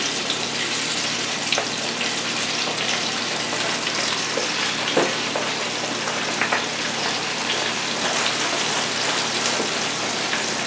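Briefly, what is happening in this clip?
Flour-dredged food frying in hot grease in a skillet.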